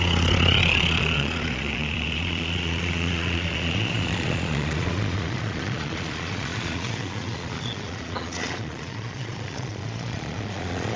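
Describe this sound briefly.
Road traffic on a wet street.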